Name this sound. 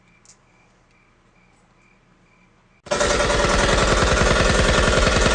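cricket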